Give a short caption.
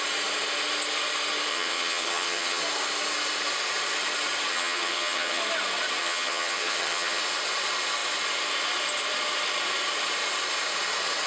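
A four-spindle CNC router's spindle running at speed with its bit cutting a wood panel: a steady, unbroken machining noise of the motor and the rasp of the bit in the wood.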